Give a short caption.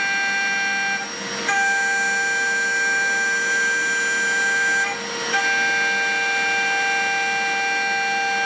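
Home-made CNC milling machine face milling steel with an end mill at 12,000 rpm.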